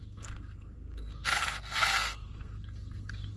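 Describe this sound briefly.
Cordless drill driving the screws down on a sand filter's multiport valve cover.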